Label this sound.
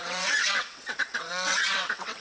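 goose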